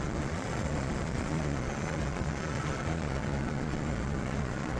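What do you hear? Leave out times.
A McCloskey S190 tracked screener's Caterpillar diesel engine running steadily.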